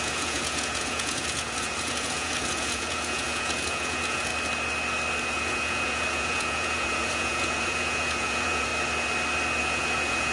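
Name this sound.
vacuum dock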